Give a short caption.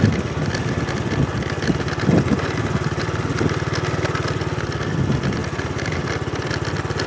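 Motorcycle engine running steadily at low speed while riding a bumpy dirt track, with a few low thumps from the bumps.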